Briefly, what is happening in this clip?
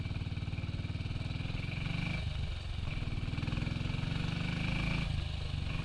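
A 1967 BSA B40 WD's single-cylinder four-stroke engine under way.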